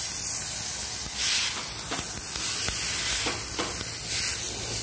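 Pressure-washer jet hissing steadily against wet concrete, with several short swishes of a stiff stick broom sweeping the water.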